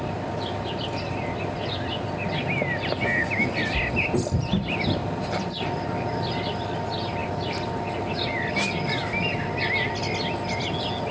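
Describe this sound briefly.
Birds chirping throughout, many short calls overlapping, over a steady hum.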